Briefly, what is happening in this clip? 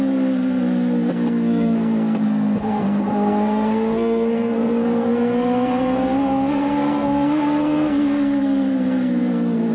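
Race car engine heard from inside the cockpit at racing speed.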